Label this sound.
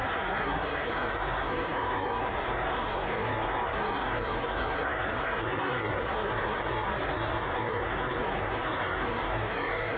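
siren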